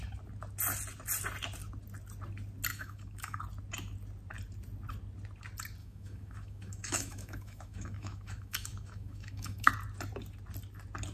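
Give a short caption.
Chewing and biting into chicken wings: steady chewing with scattered sharp crunches and clicks, a few much louder than the rest. A low steady hum sits underneath.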